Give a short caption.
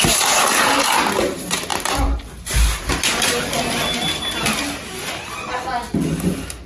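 Wet fiber-reinforced concrete mix being scooped, packed and scraped into plastic beehive molds: scattered knocks and scrapes, with indistinct voices.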